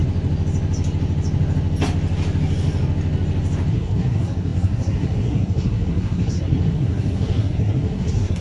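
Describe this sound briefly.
A steady low rumbling hum throughout, like a running motor, with a few faint sharp clicks.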